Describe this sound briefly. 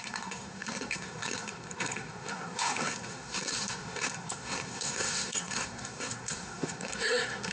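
Close-miked eating from a bowl: irregular wet chewing clicks and crackles, with light knocks of the bowl and utensils.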